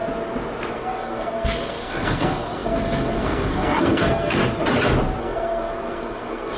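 Inside a Hankyu 6300 series train stopped at a station: a soft two-note falling chime repeats about once a second while air hisses out, and the sliding doors close with a few loud thuds about three and a half to four and a half seconds in.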